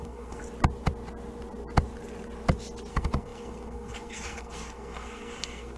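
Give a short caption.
Kitchen knife cutting fat from raw chicken skin on a wooden cutting board.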